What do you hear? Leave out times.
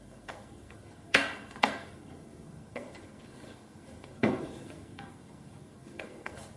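Sharp wooden knocks, about eight of them and unevenly spaced, as a Windsor chair's spindles and arm bow are worked and fitted together by hand.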